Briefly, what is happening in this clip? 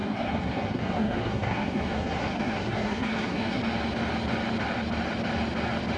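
Spirit box sweeping through radio frequencies.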